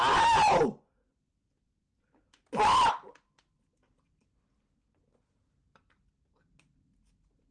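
A man's loud yell at the start, then a second short, loud vocal outburst about three seconds in while he is drinking water; quiet between and after.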